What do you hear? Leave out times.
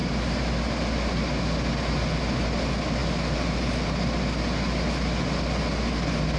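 Steady interior noise of a Korail Line 3 electric multiple unit (set 395, IGBT-inverter stock), heard inside the passenger car.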